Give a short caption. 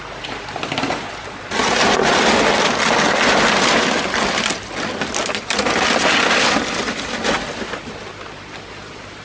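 Large fan-palm fronds rustling and scraping as they are carried and handled.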